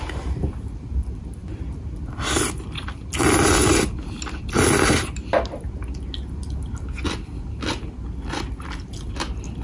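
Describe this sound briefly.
Close-up eating sounds: chewing and crunching of noodle soup and kimchi, with small irregular clicks of chopsticks and a wooden spoon against a stoneware pot.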